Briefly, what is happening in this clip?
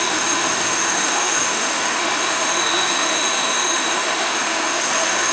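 Homemade turbocharger burn barrel running on unfiltered waste oil: a steady jet-like roar with a high turbo whine.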